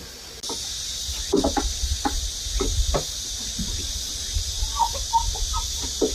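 Chickens clucking softly now and then, with a few sharp taps about one and a half seconds in, over a steady high hiss that sets in about half a second in.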